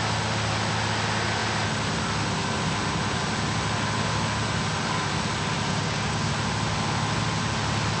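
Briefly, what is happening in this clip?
Fire engines running steadily at a fire scene, a constant engine drone under heavy tape hiss.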